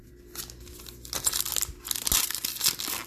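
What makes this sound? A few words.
foil wrapper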